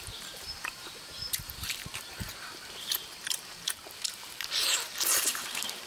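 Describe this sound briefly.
Close-up eating sounds from braised three-cup chicken eaten by hand.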